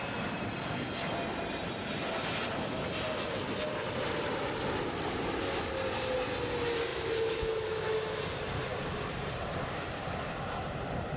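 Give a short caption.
Boeing 777-300ER's twin GE90 turbofans on final approach, passing low overhead.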